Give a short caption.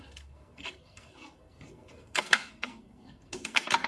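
A utility knife cutting through thin plastic water bottles.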